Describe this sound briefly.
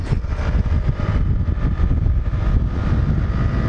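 Wind buffeting the microphone of a rider on a moving scooter, with road and engine noise underneath: a steady low rumble broken by irregular gusts.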